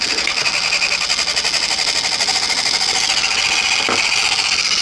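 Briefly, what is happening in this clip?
Small electric motor and plastic gear train of a Radio Shack Robotic Banker's drive unit running with a steady high whirr, going through its cam-and-switch cycle, with a few light clicks along the way.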